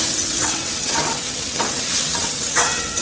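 Onions and tomato sizzling in a hot aluminium karahi while a metal spatula scrapes and stirs them against the pan in repeated strokes. Just before the end there is a louder clink of the spatula on the pan with a brief metallic ring.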